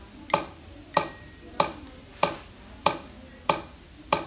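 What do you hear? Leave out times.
Metronome app on an iPad clicking steadily at 95 beats per minute.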